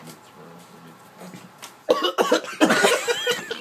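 A man suddenly coughing and sputtering, choking on a mouthful of soda while trying to swallow a pill. It starts about halfway through and runs as a loud, rough fit for about a second and a half.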